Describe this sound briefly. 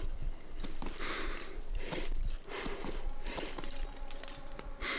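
Climber breathing hard under strain.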